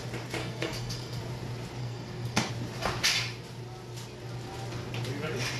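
Shop ambience: a steady low hum with indistinct voices, and two sharp knocks or clinks a little past the middle.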